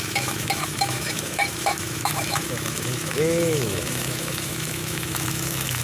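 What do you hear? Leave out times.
Hot oil sizzling and crackling in a pan as a plateful of tiny whitebait-like fish is scraped in, with repeated sharp clinks of a metal spoon on an enamel plate.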